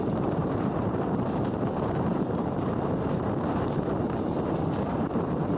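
Steady running noise of a passenger train coach moving at speed, heard at an open window: wheels rolling on the rails and air rushing past.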